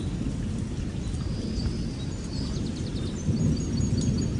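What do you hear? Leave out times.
Wind buffeting the microphone as a loud, uneven low rumble.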